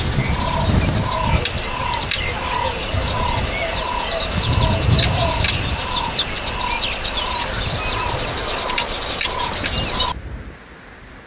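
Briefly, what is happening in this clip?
Wild birds at a waterhole.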